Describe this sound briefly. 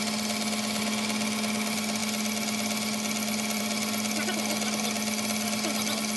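1953 Boxford model A metal lathe running with its chuck spinning: a steady mechanical hum with one strong low drone, unchanging in level.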